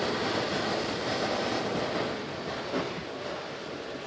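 Steady rushing noise inside a car driving through heavy rain: rain beating on the roof and windshield and tyres on the flooded road, easing slightly toward the end.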